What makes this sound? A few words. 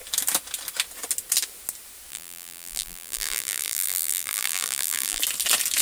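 foil wrapper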